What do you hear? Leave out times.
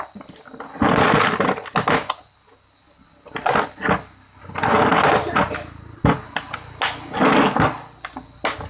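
Plywood offcuts being handled, slid and knocked together on a concrete floor, in irregular bursts of scraping and clattering.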